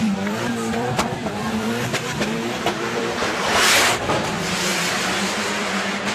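Car engines revving and echoing inside a road tunnel, with several sharp pops in the first few seconds. About four seconds in, a car accelerates hard past at close range with a loud rush of noise.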